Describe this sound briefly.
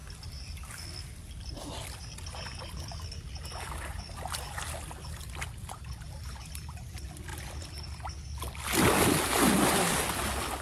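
Irregular splashing and sloshing of muddy pond water as a man wades and swims while fighting a large hooked fish.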